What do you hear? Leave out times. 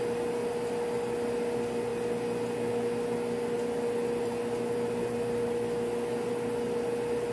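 Steady machinery hum of a refrigeration plant room: running equipment and ventilation drone evenly, with a constant mid-pitched tone over a hiss.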